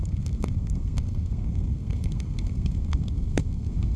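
A large building fire burning: a steady low rumble with scattered sharp crackles and pops.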